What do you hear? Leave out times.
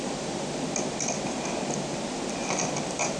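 Small magnetic balls clicking as they are handled and snapped into place on a wooden table.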